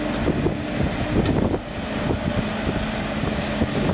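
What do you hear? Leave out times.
An amphibious backhoe dredger's engine runs steadily while its excavator arm digs and swings. It gives a two-note hum that fades in and out, over heavy wind buffeting on the microphone.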